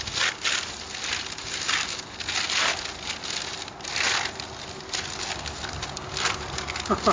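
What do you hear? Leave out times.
White wrapping being unrolled and pulled off a bow by hand: continual crinkling and rustling in irregular loud bursts.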